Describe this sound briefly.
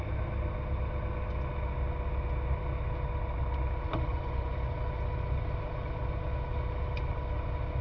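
Cessna 182's piston engine and propeller running at low power during taxi, heard from inside the cockpit.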